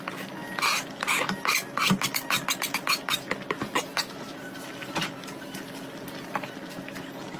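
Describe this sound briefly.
Kitchen handling at an aluminium pot of simmering curry.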